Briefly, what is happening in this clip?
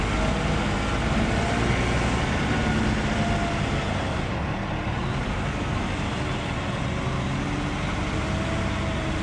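Heavy diesel engines of a Caterpillar 740 articulated dump truck and a Caterpillar 336D excavator running steadily while the excavator loads the truck.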